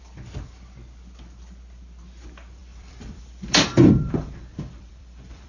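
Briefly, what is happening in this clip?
Knocks and thuds from a heavy steel gun safe being worked and shifted by hand, with tire irons and golf balls knocking against it and the floor.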